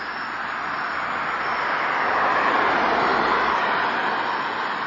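A sedan driving past on the road, its sound swelling to its loudest about two and a half to three and a half seconds in, then fading as it moves away.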